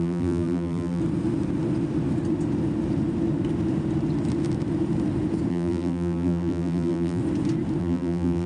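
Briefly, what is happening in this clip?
Steady, loud, deep rumble of engine and airflow noise inside the passenger cabin of a Boeing 737 with CFM LEAP-1B engines, climbing out after takeoff.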